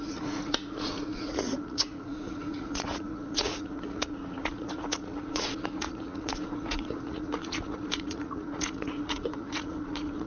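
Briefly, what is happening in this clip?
Close-up eating sounds from two people eating raw oysters and sushi: wet chewing, lip smacks and frequent sharp mouth clicks at an irregular pace, over a steady low hum.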